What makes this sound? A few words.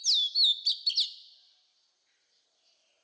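magpie-robin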